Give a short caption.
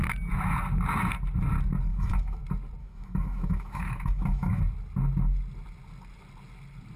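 Water rushing and splashing against the hull of a Laser 4000 sailing dinghy under way, with a low rumble.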